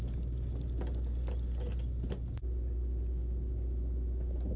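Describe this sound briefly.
Boat engine running with a steady low drone.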